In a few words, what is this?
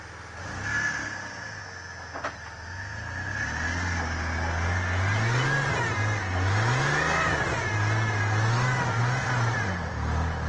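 truck engine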